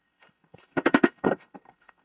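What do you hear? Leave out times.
Handling noise of wooden parts and clamps: scattered knocks, clicks and light scraping of plywood and wood blocks.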